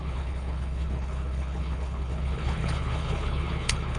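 Sailboat's inboard engine running steadily while motoring through flat calm water, its low hum shifting slightly about two and a half seconds in, with a few sharp clicks near the end.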